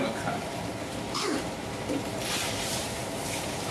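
A single short cough about one and a half seconds in, during a pause in a man's talk, with quiet room sound after it.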